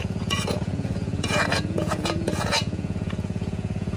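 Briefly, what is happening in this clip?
Metal kitchen utensils clinking and scraping: a spoon knocking against a metal wok as pork adobo is spooned out, a scattered run of clinks.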